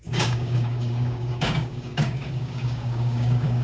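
Garage door opener motor starting on the remote's signal, about a third of a second in, and running steadily as it raises the sectional door, with a few clicks and knocks from the door as it moves. The opener answers its remote here because its light has been switched off; with the light on it does not respond.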